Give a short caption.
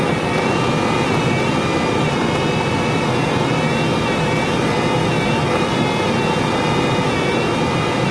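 Steady rush of airflow over the canopy and fuselage of an unpowered Schleicher ASW-15b sailplane in gliding flight, heard from inside the cockpit. A faint high warbling tone wavers up and down in pitch over it.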